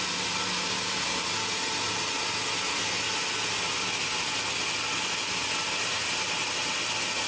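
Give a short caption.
Portable band sawmill running steadily, its band blade cutting lengthwise through a bayur log.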